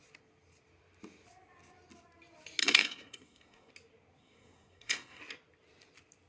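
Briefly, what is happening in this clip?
Scattered clicks and knocks of small hard objects handled on a wooden table.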